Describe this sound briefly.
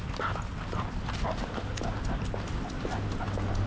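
A dog walking, heard from a camera mounted on its back: a quick, irregular run of small clicks and knocks from its steps and its harness gear, over a low rumble of movement on the microphone.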